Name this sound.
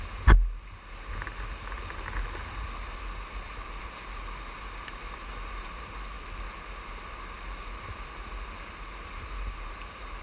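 river rapids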